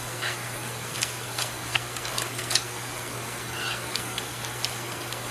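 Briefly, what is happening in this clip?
Scattered light clicks and taps of small metal parts, screws and a hex key being handled while a Starlight Xpress filter wheel is opened up, over a steady low hum.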